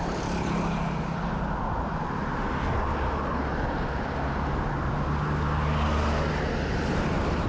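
Road traffic noise: a steady rumble of motor-vehicle engines and tyres on the road, heard from a bicycle being ridden along it, with an engine hum that rises and falls in pitch.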